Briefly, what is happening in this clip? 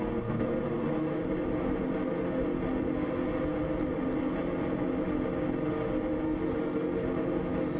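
A steady, unbroken droning hum made of several held low tones.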